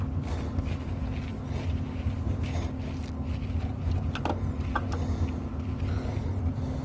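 Screwdriver turning a screw on an amplifier's circuit board: faint scraping, with two short squeaks a little past halfway, over a steady low hum.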